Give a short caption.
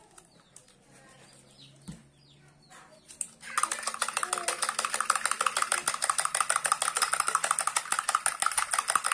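Spoon beating egg and instant-noodle seasoning in a drinking glass.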